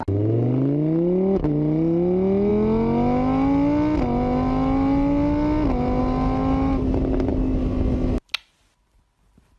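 A vehicle engine accelerating up through the gears: its pitch climbs steadily and dips briefly at each of four gear changes. It cuts off abruptly about eight seconds in, leaving near silence.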